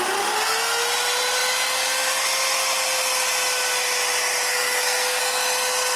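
A 750-watt Bauer palm router switched on at its highest speed setting and running without load: the motor spins up with a rising whine that levels off about half a second in, then runs steadily and very loud, reading around 100 dB on a phone meter.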